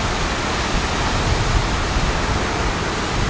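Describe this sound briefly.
Cyclone rain and wind.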